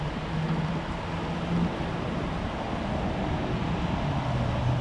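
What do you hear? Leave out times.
A car engine running with road noise as the car moves slowly.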